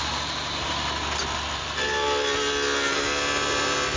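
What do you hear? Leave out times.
Table saw running, cutting handholds into the spruce hive box with the blade cutting across the wood.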